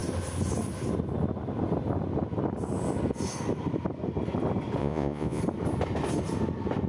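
Mumbai suburban EMU local train running along the track, heard from the open doorway of a coach: a steady rumble and rattle of wheels on rails. A very high-pitched wheel squeal comes and goes about three times.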